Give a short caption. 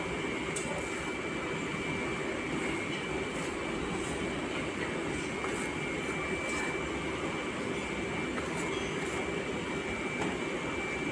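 Loud, steady machinery noise on a foundry floor, an unbroken drone with a constant high whine running through it.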